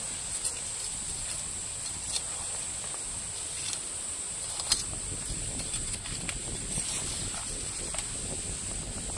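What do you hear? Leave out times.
Cicadas shrilling in a steady high-pitched drone, with scattered light clicks and knocks.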